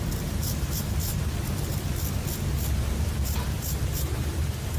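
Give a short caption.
Riccardo Tonarini Lobster straight razor scraping through lathered stubble on the neck.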